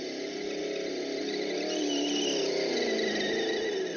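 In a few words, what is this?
RC vehicle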